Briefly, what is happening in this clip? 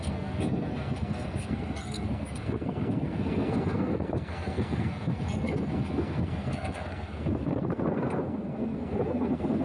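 Hitachi hydraulic excavator's diesel engine running steadily at work, with irregular knocks and scraping sounds over it.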